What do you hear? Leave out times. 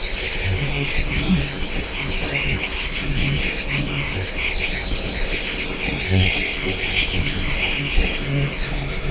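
A flock of bramblings calling together while feeding on the ground.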